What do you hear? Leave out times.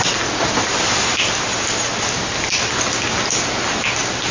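Young soft-coated wheaten terrier puppies mouthing and tussling with each other: faint, scattered small wet clicks and a few short squeaks, at irregular intervals.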